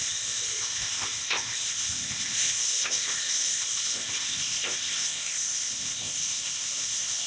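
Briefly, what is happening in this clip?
Chicken pieces and green pepper sizzling in hot oil in a flat pan, a steady frying hiss, while a metal slotted spoon stirs them, scraping and clicking against the pan now and then.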